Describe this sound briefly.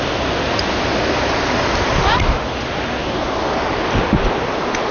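Steady wind noise on an action camera's microphone.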